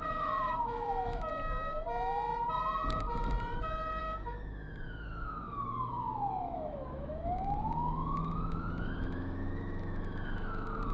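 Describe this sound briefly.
Ambulance siren heard loud from on board the vehicle: a stepped two-tone pattern over a slow rising-and-falling wail.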